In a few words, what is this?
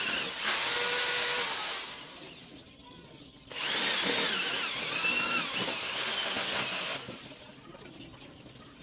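electric drill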